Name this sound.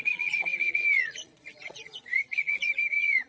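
chicks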